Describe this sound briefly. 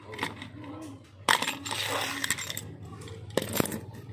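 Sharp metallic clicks and clinks from a brass padlock and its keys being handled on a concrete floor.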